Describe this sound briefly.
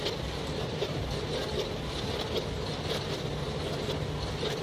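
Automatic snack weighing and packaging line running: conveyors and a multihead weigher hum steadily, while puffed snack sticks pour into the weigher's hopper with a dense rattle of small clicks.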